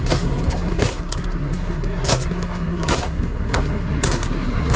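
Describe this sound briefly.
Tow truck engine idling steadily, with frequent metallic clinks and clanks of tow chains and hooks being handled as a car is hooked up for towing.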